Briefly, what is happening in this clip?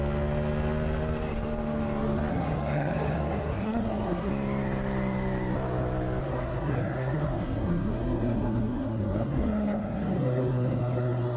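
CFMOTO 450SR parallel-twin engine heard from the rider's seat, pulling away and rising in pitch.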